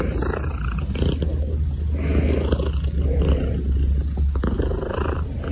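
Persian cat purring, a soft steady low purr that swells and fades about once a second.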